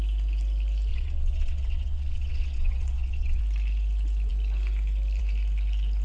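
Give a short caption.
Egg-battered pike-perch fillet frying in oil and butter in a pan: a steady sizzle with fine crackling, over a constant low hum.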